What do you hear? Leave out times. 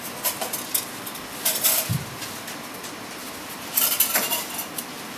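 Scattered light clicks and knocks from people handling an upturned plastic stool and shifting around it.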